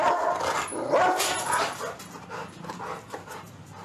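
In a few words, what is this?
dog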